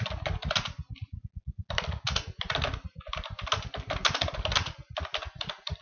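Computer keyboard being typed on: quick runs of keystrokes in several bursts with short pauses between them.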